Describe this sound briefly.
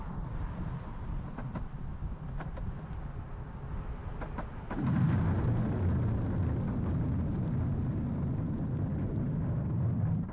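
Longboard wheels rolling over a concrete sidewalk, a steady rumble with clicks as they cross the slab joints.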